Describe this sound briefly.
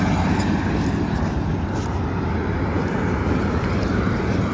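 Steady low rumble of a motor vehicle running, with a few faint clicks over it.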